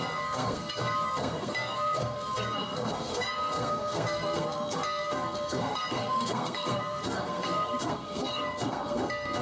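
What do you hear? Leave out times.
Steam locomotive hauling a passenger train past at close range, with steam hiss and evenly spaced chuffing beats under a steady ringing tone.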